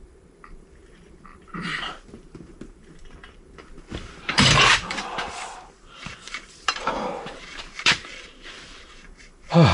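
Large ratchet-head torque wrench and hub holding tool being worked on a BMW N55 crankshaft hub bolt during its final angle tightening: several separate metallic clunks and scrapes, the loudest about four and nine seconds in.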